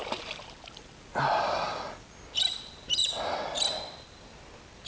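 A man breathing out hard twice in breathy huffs, with a few short high squeaks in between.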